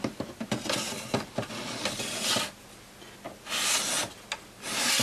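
Mac Pro's metal processor tray, carrying two large heatsinks, slid back into the case along its guides. There are a few short clicks, then scraping metal-on-metal rubs in three spells, the last one sharper and louder near the end.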